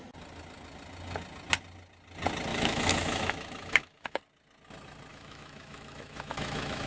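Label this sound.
car crushing bottles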